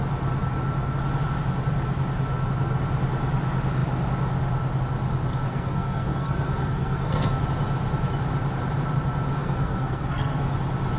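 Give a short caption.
Machinery running steadily, a low drone with a faint steady whine above it. Light metallic clicks of rotor blade attachment hardware being fitted.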